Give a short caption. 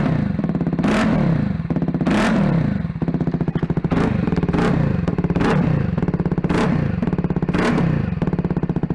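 CFMoto 300SS's single-cylinder engine through a Yoshimura GP-Force slip-on exhaust with the sound baffle out.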